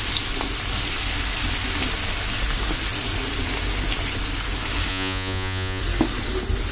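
Hot oil and butter sizzling steadily in a kadai as chopped onion goes into it, a high even frying hiss.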